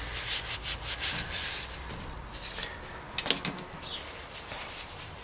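Light handling noises of a gearbox part: rubbing and small clicks as the removed oil guide is handled and set down on the workbench, with a sharper knock a little over halfway through.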